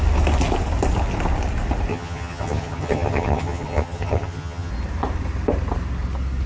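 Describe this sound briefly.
A vehicle driving along: a steady low rumble of engine and tyres.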